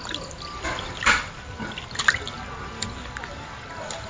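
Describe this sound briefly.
Knife working a wet reticulated python carcass on wet concrete.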